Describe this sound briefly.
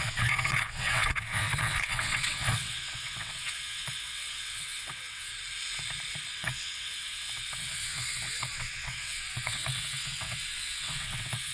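Wind buffeting a pole-mounted action camera's microphone.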